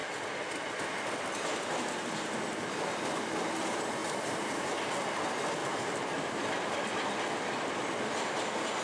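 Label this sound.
train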